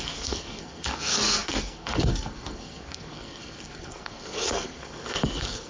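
Handling noises from a cereal cup and a metal spoon: scattered clicks, knocks and brief rustles as the spoon is stirred in the cup of cereal, with one sharp knock about two seconds in as the loudest sound.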